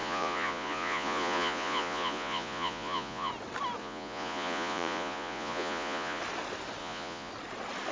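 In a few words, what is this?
ocean waves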